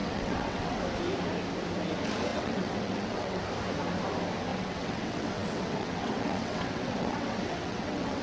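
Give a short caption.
Indistinct voices of people talking in a hall over a steady hiss-like noise.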